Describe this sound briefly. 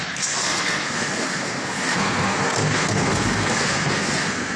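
Ice hockey play in a rink: a steady hiss of ice-rink noise.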